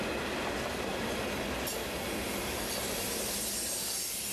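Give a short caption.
Loaded coal hopper cars rolling past on the rails: a steady rumble and rattle, with wheels clacking over rail joints and a high wheel squeal at times.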